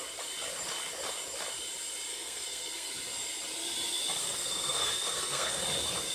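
Electric hand mixer running, beating a thick peanut butter, egg and cream cheese batter. About three and a half seconds in, a higher steady whine comes in as the beaters are lifted out of the bowl.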